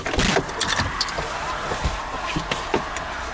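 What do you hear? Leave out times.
Inside a car's cabin: the car slows to a stop.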